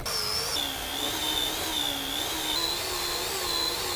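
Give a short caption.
Electric stand mixer with twin beaters running in a stainless steel bowl, mixing cake batter.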